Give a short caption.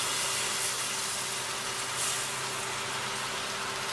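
Food sizzling in a pan on a gas stove.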